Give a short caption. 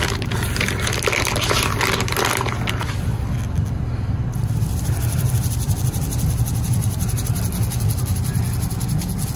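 Plastic vacuum-seal bag around a raw pork butt crinkling and tearing as gloved hands handle it and cut it open with a knife.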